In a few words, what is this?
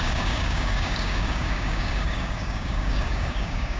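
train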